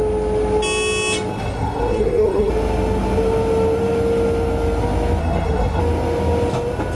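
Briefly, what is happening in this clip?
Class 185 electric locomotive's traction converters and motors whining as the freight train gathers speed, the whine rising slowly in small steps, heard from the cab.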